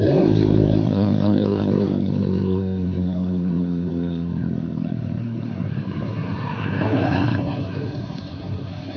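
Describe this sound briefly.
A motor vehicle passing.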